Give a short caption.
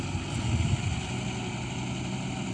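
Mitsubishi truck's diesel engine labouring as the truck crawls along a rutted dirt road and passes close by, its pitch rising and falling several times as it pulls through the ruts.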